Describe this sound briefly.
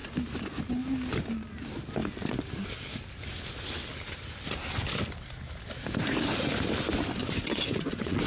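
Rustling and crinkling of nylon camping gear and bags being packed by hand, with scattered clicks and handling knocks.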